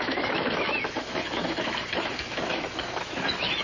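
Horse-drawn wagon pulling away: irregular rattling and hoof clatter, loudest at first and fading. A few short bird chirps are heard.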